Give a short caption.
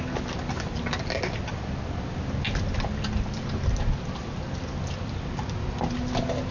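A large dog (kelpie, German Shepherd and wolf mix) chewing raw bone-in chicken: irregular wet crunches and sharp clicks of teeth on meat and bone.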